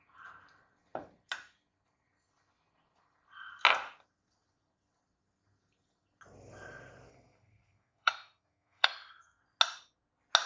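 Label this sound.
knocking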